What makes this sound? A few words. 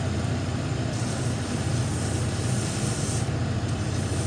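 shoe finisher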